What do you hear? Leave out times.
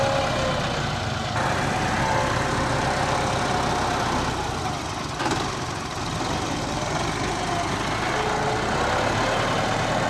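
Massey Ferguson tractor's diesel engine running under load as its front loader digs and lifts a bucket of manure, with a whine that rises and falls as the engine speeds up and slows.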